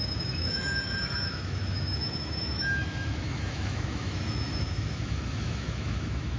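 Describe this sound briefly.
Heavy rain and city traffic noise, steady and loud.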